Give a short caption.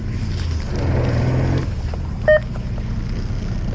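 Fishing boat's engine running steadily with a low-pitched hum.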